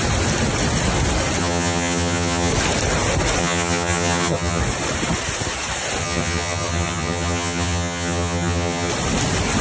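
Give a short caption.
Heavy rain pouring down onto floodwater, a steady hiss.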